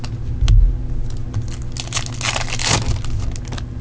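A single knock on the table, then a crackly rustle of a foil card-pack wrapper being handled for about a second.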